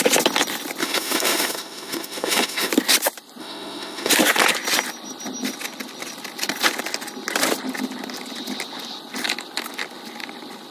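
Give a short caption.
Crafting materials being handled and worked by hand.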